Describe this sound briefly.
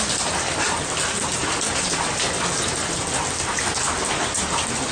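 Steady rain falling on a surface, a dense, even patter of drops with no change throughout.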